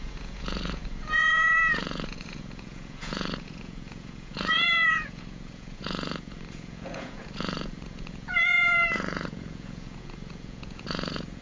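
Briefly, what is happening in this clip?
Cat purring steadily in regular pulses while nursing kittens suckle.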